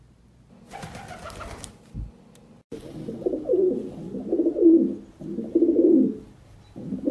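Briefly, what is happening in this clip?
A male domestic pigeon cooing over and over in low, pulsing phrases: the classic coo, which a pigeon uses either to warn a rival off its territory or to court a female. Here it is aimed at its own reflection.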